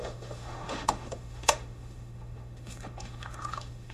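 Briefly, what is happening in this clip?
Water poured into a glass.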